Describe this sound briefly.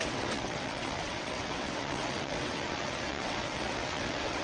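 Steady rain falling, an even, continuous hiss. A few short sharp taps stand out now and then.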